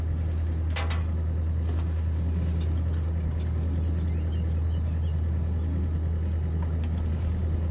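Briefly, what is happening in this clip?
The Cummins six-cylinder turbodiesel of an M936A2 army wrecker idling steadily with a low hum.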